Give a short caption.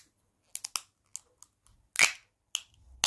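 Clear plastic candy capsule being handled and pried open: a string of sharp plastic clicks and snaps.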